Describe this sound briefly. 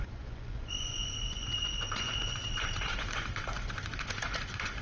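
Paintball markers firing during a game: light, sharp pops at irregular intervals, sometimes in quick strings.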